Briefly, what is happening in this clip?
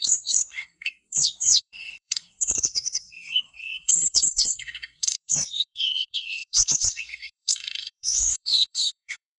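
Male hill blue flycatcher (sulingan gunung) singing loud and without a break: a fast run of high, sweet whistled phrases full of notes that slide up and down, with only short pauses between them.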